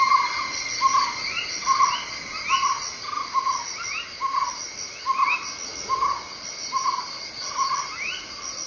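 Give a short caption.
Jungle owlet calling.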